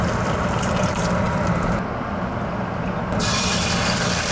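Bacon fat sizzling and crackling in a hot cast iron skillet, thinner for a moment in the middle and fuller again from about three and a half seconds in as eggs fry in the grease.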